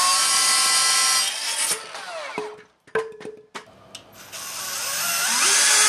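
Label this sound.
power tools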